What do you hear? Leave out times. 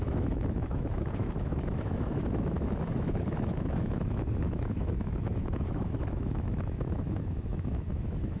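Wind buffeting the microphone over the road and engine noise of a Can-Am Ryker Rally three-wheeler cruising at about 40 mph, a loud, steady rush.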